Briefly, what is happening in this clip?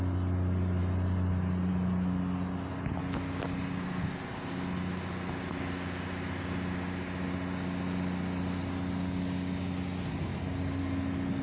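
Steady low drone of a ship's engine and machinery, heard from the open deck.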